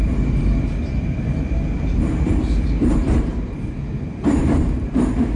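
Metro train carriage running as it pulls out along the platform: a steady low rumble with a thin high whine in the first half, then a few loud wheel knocks and clatter about four and a half seconds in.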